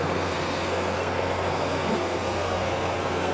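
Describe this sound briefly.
Steady rush of water and wind on the open deck of a car ferry leaving port, over a low, even hum from the ship's engines.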